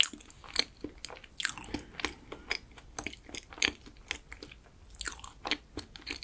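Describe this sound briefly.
Close-miked chewing and wet mouth sounds of someone eating a cookies-and-cream box cake, with short sharp clicks and scrapes of a plastic spoon in the plastic cake box.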